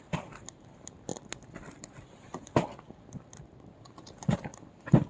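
Twigs and dry leaves crackling and popping irregularly as they burn in a folding steel twig stove, with a few louder knocks in the second half.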